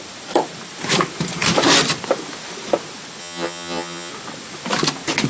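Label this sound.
clicks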